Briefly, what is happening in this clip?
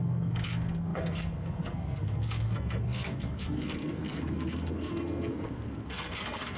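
Hand ratchet with a 10 mm socket clicking in short runs as small bolts are backed out.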